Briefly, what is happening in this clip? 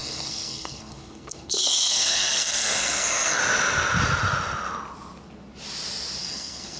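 Deep yoga breathing through the nose and mouth: a soft breath.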